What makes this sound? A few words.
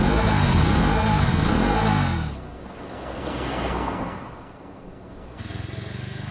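motorcycle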